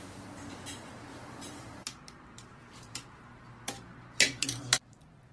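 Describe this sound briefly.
Kitchen cookware clatter.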